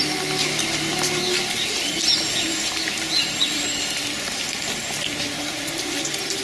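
Shuffling footsteps of a group walking on a cobblestone path, with short high bird chirps and a faint wavering low hum underneath.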